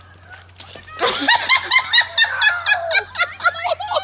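A person laughing hard in a rapid, high-pitched run of 'ha-ha-ha', about five bursts a second, starting about a second in and slowly tapering off.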